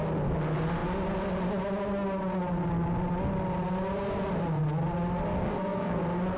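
FPV racing quadcopter's brushless motors and propellers whining in flight, picked up by the onboard camera. The pitch rises and falls with the throttle and dips briefly about four and a half seconds in.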